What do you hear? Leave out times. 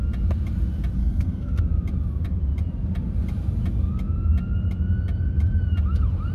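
Emergency vehicle siren heard from inside a moving car over steady engine and road rumble.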